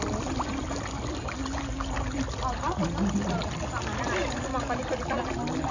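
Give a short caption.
A dense crowd of pond fish splashing and churning at the surface as they are hand-fed at the water's edge, with people's voices talking nearby.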